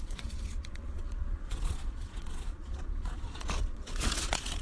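Close-up mouth sounds of a person biting into and chewing a bacon burger with crispy onions in a paper wrapper: wet, crackly chewing clicks that grow denser near the end. A low steady rumble of the car cabin lies underneath.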